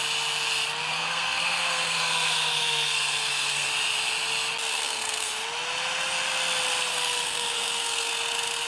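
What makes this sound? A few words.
angle grinder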